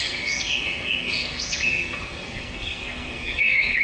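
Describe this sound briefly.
Caged lovebirds chirping and chattering in shrill, high calls.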